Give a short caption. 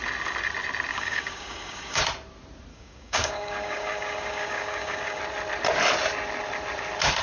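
Sanyo M-W15 boombox's cassette mechanism being worked: sharp clicks and clunks of its piano-key transport buttons and cassette doors, with the tape drive whirring steadily in several stretches between presses.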